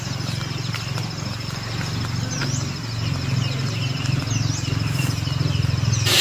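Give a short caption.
Outdoor rural ambience: a steady high insect-like drone with a few short chirps over a low rumble.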